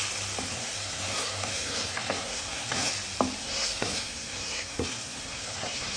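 Ginger-garlic-onion paste frying in oil in a kadhai on low flame, sizzling steadily while a spatula stirs it. Irregular light scrapes and taps of the spatula on the pan run through the sizzle.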